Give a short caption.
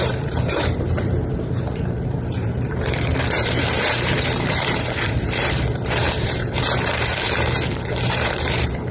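Close-up eating of pancit noodles: forkfuls taken and chewed, with the clear plastic bag around the container crinkling and crackling in irregular bursts as it is handled. A steady low hum runs underneath.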